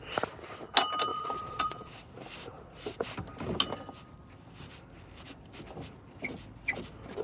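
Metal hand tools clinking on metal in the engine bay as a socket and ratchet unscrew the sheared clutch hub plate from a Denso 7SEU17C A/C compressor shaft. A sharp clink with a short ringing note comes about a second in and again near four seconds, then a quick run of light ticks near the end.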